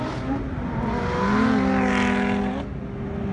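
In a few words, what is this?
sports car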